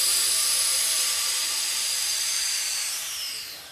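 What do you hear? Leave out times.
A high-speed motor whining steadily.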